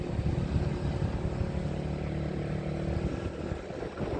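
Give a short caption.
Motorcycle running along a road at speed, with wind rushing and buffeting across the microphone.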